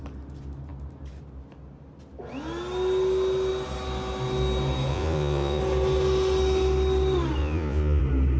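Electric blower motor spinning up with a rising whine, running steadily with a high whine, then winding down near the end, over a constant low rumble.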